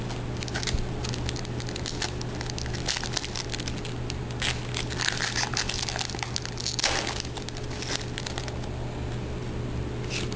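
Trading card pack wrapper crinkling and cards being handled: a run of short, irregular rustles and crackles, busiest near the middle, over a steady low hum.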